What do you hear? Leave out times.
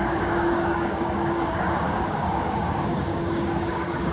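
Distant Airbus A320's CFM56 jet engines running at taxi power: a steady rumble and hiss, with a low hum that breaks off and returns a few times.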